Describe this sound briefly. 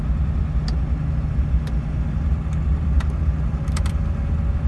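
A 2002 Ford F-250 Super Duty pickup running on a test drive: steady engine and road rumble whose pitch shifts now and then, with a few light clicks scattered through.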